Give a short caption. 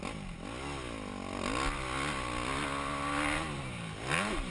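Yamaha YZ250F four-stroke single-cylinder dirt bike engine revving hard, its pitch climbing and falling over and over as the rider accelerates, shifts and rolls off through the corners, with a few sharp knocks.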